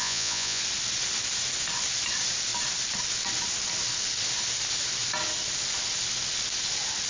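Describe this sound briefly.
Shrimp sizzling in a nonstick frying pan with garlic, scallion and lemongrass, a steady hiss. A wooden spatula stirring and turning them scrapes and taps against the pan now and then.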